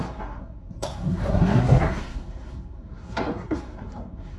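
Things being shifted around by hand: a long scraping slide lasting about a second, then a few short knocks.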